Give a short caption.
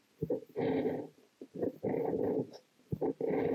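Fine nib of a Montblanc Le Petit Prince fountain pen scratching across notebook paper while writing Korean characters by hand. The writing comes in separate strokes.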